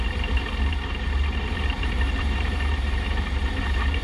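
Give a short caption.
Motorcycle riding at a steady cruising speed: engine running evenly under heavy, constant wind and road rumble on a camera mounted by the front wheel.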